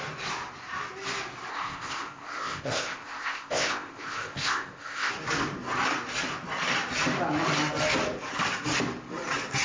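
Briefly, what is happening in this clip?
Hand plane shaving a wooden board in quick, repeated back-and-forth strokes.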